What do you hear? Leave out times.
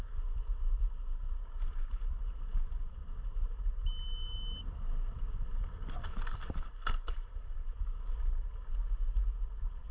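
Riding noise from an electric scooter, heard from a chest-mounted camera.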